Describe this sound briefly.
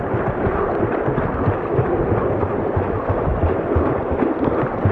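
Fast river current rushing and splashing right against a camera at water level, a steady churning wash with an uneven low rumble of water and wind buffeting the microphone.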